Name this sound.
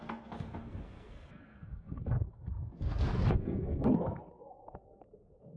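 splash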